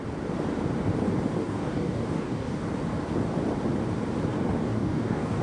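Wind buffeting the microphone: a steady, uneven low rumble, with a short click at the very start.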